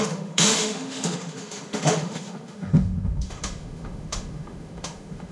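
Metal baking tray being slid into an oven, with clicks, knocks and a loud scrape about half a second in, and the oven door being handled.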